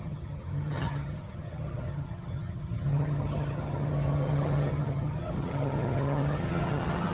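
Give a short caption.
Truck engines revving hard under load in a tug-of-war pull, the pitch rising and falling again and again.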